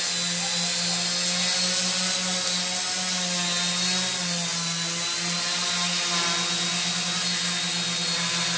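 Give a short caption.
Large multirotor drone flying low and hovering, its electric motors and propellers giving a steady buzzing hum whose pitch wavers slightly and grows louder as it comes close.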